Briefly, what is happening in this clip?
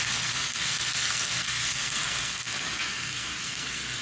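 A thin blin frying in a pan greased with olive oil.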